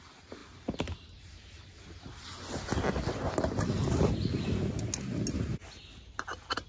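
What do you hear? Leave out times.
A backpacking canister stove, gas canister and small cook pot being handled and fitted together: a few sharp clicks and knocks, with soft rustling in between.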